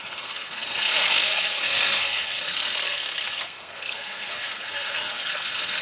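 Old cast-iron hand-cranked air blower being turned by hand, its gears and repaired impeller running with a rush of air. It gets going about half a second in, stops for a moment a little past halfway, then carries on.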